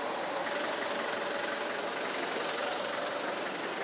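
A vehicle engine idling steadily, with a constant background hiss.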